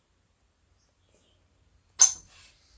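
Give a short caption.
Tin can being cut and pierced by hand with a blade.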